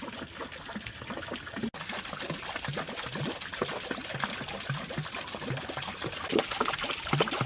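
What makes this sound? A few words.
water wheel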